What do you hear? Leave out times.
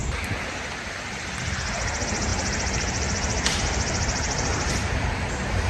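Outdoor ambience beside a mountain creek: a steady rushing hiss over a low rumble.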